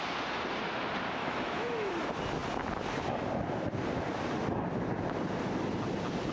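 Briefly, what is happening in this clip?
Heavy storm rain pouring down steadily with wind, an even rushing hiss.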